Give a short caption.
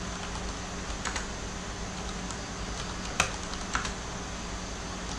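Computer keyboard keystrokes, scattered and sparse, clicking over a steady background hum and hiss.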